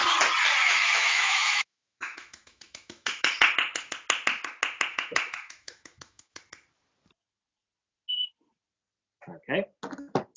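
A few people at home clapping and cheering over a video-call connection: a loud burst for about two seconds that cuts off abruptly, then quick hand claps that die away about seven seconds in. A short high beep comes near the end.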